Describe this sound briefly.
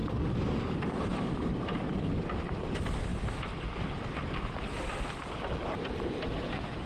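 Wind buffeting the microphone over the wash of a river's shallow, gravelly edge, with small scattered clicks throughout.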